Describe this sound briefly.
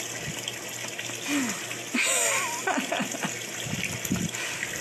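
Pool water lapping and trickling around a small terrier mix as he wades on the shallow ledge and settles into the water.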